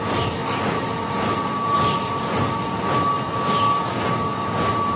gale, wind, wind-turbine, creaks, bangs
Kirkby Ireleth, Cumbria, UK, 10 March 2010, 21:20